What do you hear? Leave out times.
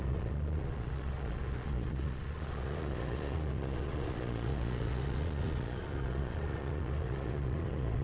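Steady low engine rumble and road noise from a vehicle driving along a town street, with wind buffeting the microphone.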